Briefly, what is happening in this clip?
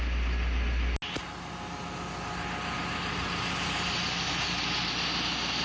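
Self-loading concrete mixer's diesel engine running steadily, slowly growing louder within each stretch, with abrupt jumps in the sound where clips are cut together.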